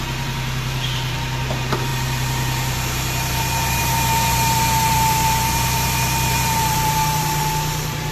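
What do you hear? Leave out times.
Ford Transit T350's 3.7-litre V6 idling steadily just after starting, with a thin steady whine over the engine hum.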